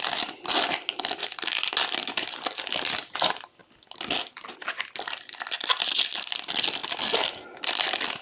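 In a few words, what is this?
card pack wrapper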